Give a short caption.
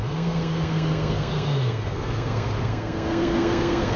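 Kawasaki Z1000SX inline-four engine running at highway speed under heavy wind rush on the bike-mounted microphone.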